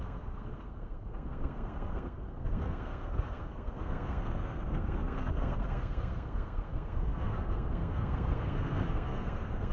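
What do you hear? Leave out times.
Strong wind buffeting the microphone, a steady rumbling rush, over choppy water lapping around a wading angler.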